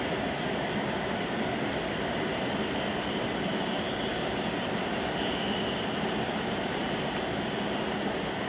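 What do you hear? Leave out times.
Steady running noise of a Hokkaido Shinkansen train at speed, heard from inside the carriage: an even rumble and rushing hiss that holds constant throughout.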